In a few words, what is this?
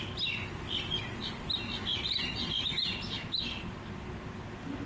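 myna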